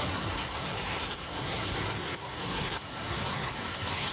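Mini puris for pani puri deep-frying in hot oil in a kadai: a steady sizzle with fine crackles as the puris puff up.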